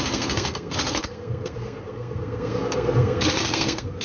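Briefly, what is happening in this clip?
Impact wrench hammering bolts tight on the engine's flywheel, in a series of short bursts that start and stop again and again.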